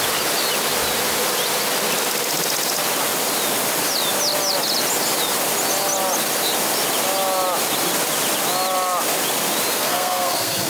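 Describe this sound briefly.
Summer coastal-meadow ambience: steady insect buzzing, with small birds chirping.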